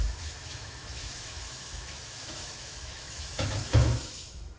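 A stainless steel saucepan of spiced liquid simmering on an electric hob: a steady bubbling hiss. A couple of dull knocks come about three and a half seconds in, then the hiss fades.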